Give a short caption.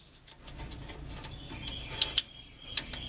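Scattered small clicks and taps of hands working a truck's wiring close to the microphone, over a faint background.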